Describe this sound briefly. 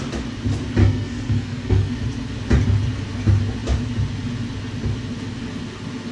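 Washing up at a kitchen sink.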